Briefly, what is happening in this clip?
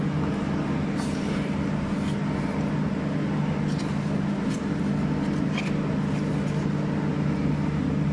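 A steady low mechanical hum, with scattered light clicks and knocks from hands and tools working around the radiator fan and wiring.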